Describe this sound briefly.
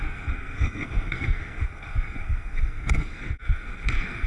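Pickup basketball on a hardwood gym floor, heard from a camera on a moving player: a basketball being dribbled, with sharp knocks of ball and footfalls, a few short sneaker squeaks, and low thumping and rustle from the player's running body.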